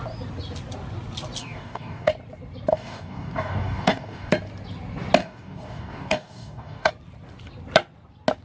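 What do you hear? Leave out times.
Cleaver striking garlic cloves on a wooden chopping board.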